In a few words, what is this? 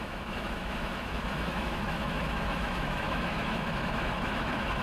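freight train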